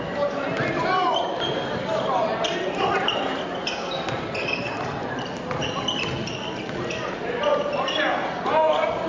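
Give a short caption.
A basketball being dribbled on a hardwood gym floor during live play, with players and spectators shouting and talking throughout, echoing in a large gym.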